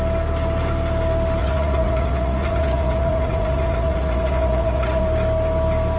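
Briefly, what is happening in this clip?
Tractor engine running steadily under a strong, steady high whine, overseeding with a Hatzenbichler Vertikator harrow-seeder.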